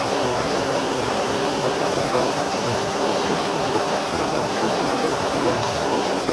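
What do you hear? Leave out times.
River water rushing through a dam's row of open sluice gates and churning white below them: a steady, loud rush of falling water.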